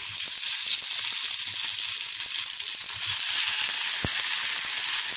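Marinated beef slices sizzling in hot oil as they are laid into the frying pan, a steady hiss that grows a little louder partway through. A single brief click about four seconds in.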